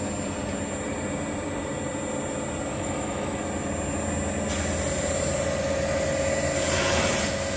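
SDA-500M end sanding and milling machine running with a steady machine hum as its motors spin the sanding drums and its roller feed carries an MDF cabinet door through. Over the last second or two a louder hiss swells and fades, the sound of the door's edge being sanded.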